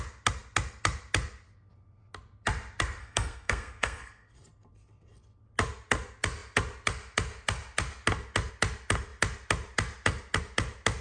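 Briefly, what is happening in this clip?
A nail is being hammered into a wooden block with the side of a pistol-mounted Lead & Steel Pandora red dot sight, as a torture test of the optic's housing.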